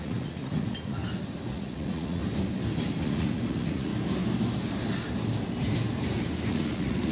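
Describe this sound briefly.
Freight train of tank cars, lumber flatcars and boxcars rolling past.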